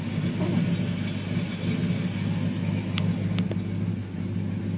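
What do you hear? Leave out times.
A 1985 GMC pickup's engine idling steadily.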